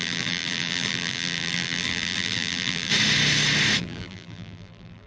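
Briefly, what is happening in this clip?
A loud, steady machine-like drone: a constant low hum under a strong hiss.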